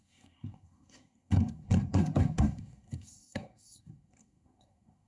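Hands working a crunchy slime on the tabletop close to the microphone: a quick run of four or five loud thuds and knocks about two seconds in, followed by a few fainter crackles.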